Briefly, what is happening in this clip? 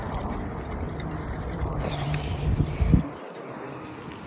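A bicycle being ridden over pavement.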